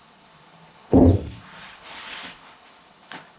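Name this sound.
canvas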